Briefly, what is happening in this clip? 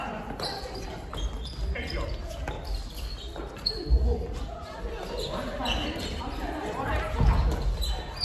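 Family badminton rally in a gymnasium: rackets striking the shuttle and sneaker footfalls thudding on the wooden floor, with players' voices calling out, all echoing in the hall.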